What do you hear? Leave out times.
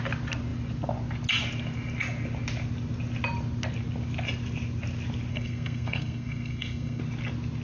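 Close-miked chewing and biting of buttery deshelled seafood: many short wet clicks and mouth sounds.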